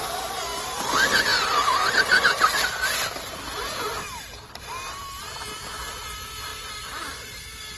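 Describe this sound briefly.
Electric whine of an Axial SCX10 Pro RC crawler's Fusion Pro 2300kv brushless motor, gliding up and down in pitch as the throttle changes.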